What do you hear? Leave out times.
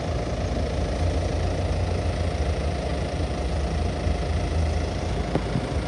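A road vehicle's engine idling steadily, a low even hum.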